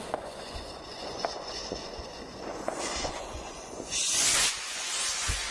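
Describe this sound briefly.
New Year's Eve fireworks: a dense run of cracks, pops and bangs.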